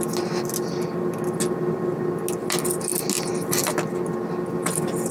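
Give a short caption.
Small plastic model-kit parts handled and fitted by hand.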